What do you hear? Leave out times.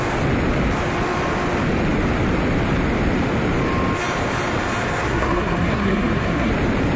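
Power router running at full speed, its bit cutting a round hole in an aluminium panel: a loud, steady, dense whirring noise.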